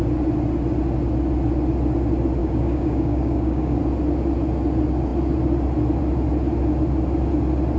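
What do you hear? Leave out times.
Cabin noise of a Boeing 737-900ER climbing after takeoff: the steady drone of its CFM56-7B turbofans at climb thrust mixed with airflow rush, heard inside the cabin, with a strong low hum.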